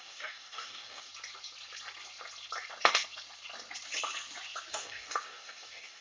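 Water poured from a steel vessel into a steel tumbler and tipped from it into a steel cooking pot: splashing and trickling, with a single sharp metallic clink about three seconds in. The water is being measured into the pot by the glass.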